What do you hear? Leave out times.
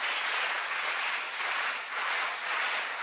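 Theatre audience applauding a curtain call, the clapping at times falling into a steady rhythm in unison.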